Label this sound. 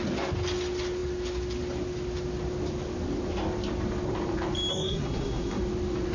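elevator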